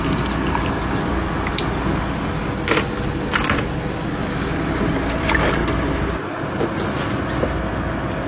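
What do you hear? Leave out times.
Scattered metallic clinks and clanks as boiled crabs are lifted from the pot with metal tongs and dropped into a stainless steel pan.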